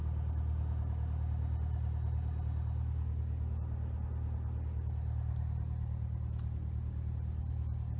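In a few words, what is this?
light aircraft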